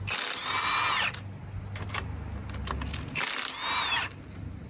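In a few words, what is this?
impact wrench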